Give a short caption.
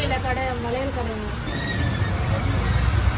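Indistinct voices over a steady low rumble.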